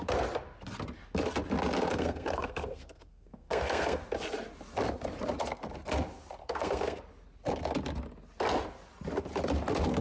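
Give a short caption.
Hard plastic stacking storage bins clattering and knocking against one another as they are handled and stacked, in a quick, irregular run of knocks.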